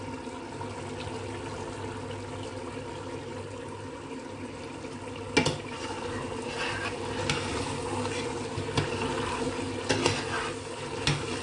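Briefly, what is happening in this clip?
Chicken curry sizzling in a stainless steel pot over a steady hum.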